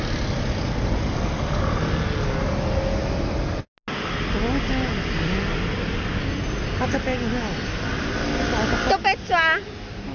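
Steady city road traffic, vehicles running past close by. The sound drops out for a moment about three and a half seconds in, and the traffic carries on after it.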